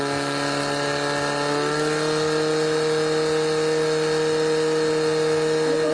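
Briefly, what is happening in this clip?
Portable fire pump's engine running steadily at high revs while it pumps water out of the tank through the hoses to the targets.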